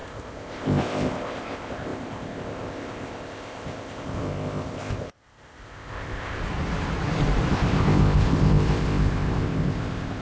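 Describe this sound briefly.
Ocean waves washing in a steady noise that swells and fades.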